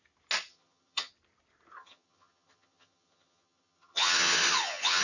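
Three sharp plastic clicks from the battery clip being handled, then a Dyson V6 cordless vacuum cleaner's motor is run twice in quick succession by its trigger, with a steady high whine at speed and a falling pitch as it winds down after each release.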